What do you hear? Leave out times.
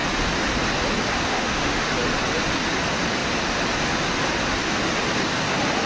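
Steady, unbroken rush of whitewater: Brooks Falls pouring over its ledge and churning through the rapids below.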